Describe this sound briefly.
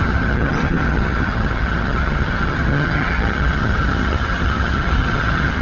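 Ocean surf washing and breaking, with wind buffeting the microphone.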